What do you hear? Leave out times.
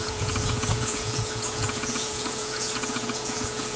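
Seven-week-old Newfoundland puppies play-wrestling.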